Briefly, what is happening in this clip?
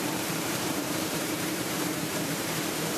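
Spiral screw ginger washer running steadily: an even motor and drive hum under the hiss of water sprays pouring onto ginger in the trough.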